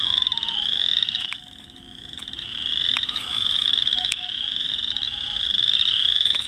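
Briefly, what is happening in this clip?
A dense chorus of western chorus frogs calling from a vernal pool: many overlapping, rapidly repeated rising trills.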